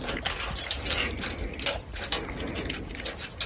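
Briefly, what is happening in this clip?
Dogs eating leftover dry sheep feed from a metal trough: faint, quick, irregular crunching and clicking.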